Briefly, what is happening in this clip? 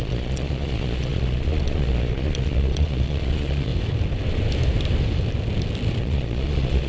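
Wind buffeting the camera microphone during a tandem paraglider flight: a steady, loud low rumble.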